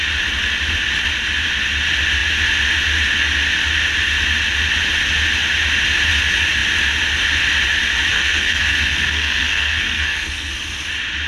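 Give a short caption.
Motorcycle riding along at speed: wind rushing over the camera microphone with a low buffeting rumble, over the steady sound of the engine.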